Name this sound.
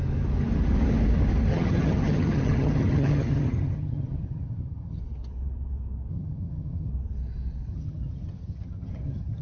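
car engine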